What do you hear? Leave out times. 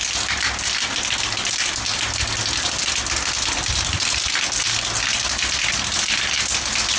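Heavy rain mixed with small hail, a dense steady patter of drops striking the ground and plants.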